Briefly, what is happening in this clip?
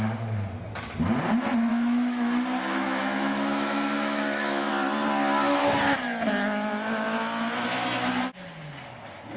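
Rally car engines revving hard, the pitch climbing through each gear and dropping at every change, with tyre squeal. Three clips are cut together.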